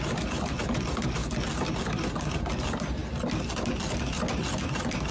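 Wet concrete mix being stirred briskly in a plastic party cup, the stirrer scraping and clicking rapidly and rhythmically against the cup's sides and bottom. The mix has just had its water added and is being stirred to a runny pour.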